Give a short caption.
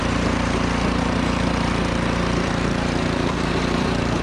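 Two-stage gas snowblower engine running steadily at working speed while the machine clears deep snow, with the auger churning and the chute throwing snow.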